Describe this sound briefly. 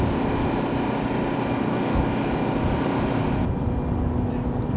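Steady machinery drone with a held low hum, and wind rumbling on the microphone.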